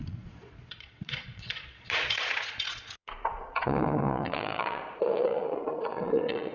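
Glass marbles clicking and tapping together, then many glass marbles rolling down a wooden marble-run slope and round a wooden spiral track: a steady rolling rumble from about three and a half seconds in, dotted with sharp clicks as marbles strike the wood and each other, the loudest click about five seconds in.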